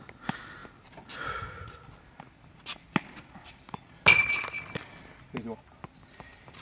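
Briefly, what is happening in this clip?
A few sharp knocks of a ball being struck during a rushball rally.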